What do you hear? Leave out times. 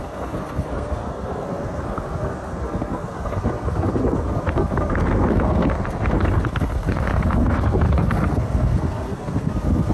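Wind buffeting the phone's microphone.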